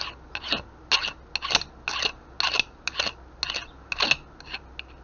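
Hand file rasping back and forth over a small steel pin held in a bench vise, in quick even strokes of about two to three a second, taking the burrs off a freshly drilled 4 mm hole.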